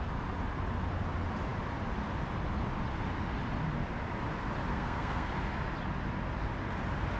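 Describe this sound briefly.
City street traffic.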